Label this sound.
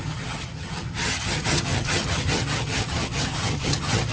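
paper towel rubbing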